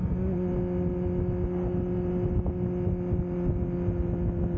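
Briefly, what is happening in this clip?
Honda CBR1000RR sportbike's inline-four engine running at a steady cruise under wind rush over the mount-camera mic.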